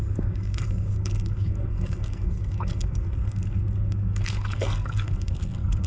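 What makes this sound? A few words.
water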